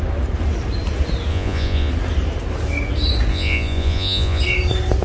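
Small birds chirping, a quick run of short high notes from about halfway through, over a steady low rumble.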